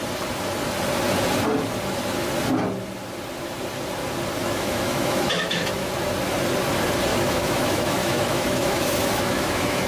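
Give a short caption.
Cauliflower florets in batter deep-frying in hot oil in a large iron kadai: a steady sizzle and bubbling.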